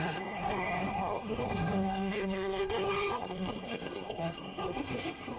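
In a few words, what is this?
air horn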